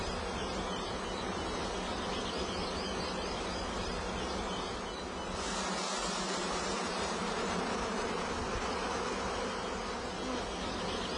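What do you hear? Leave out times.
Honeybees buzzing in a steady hum around an open hive.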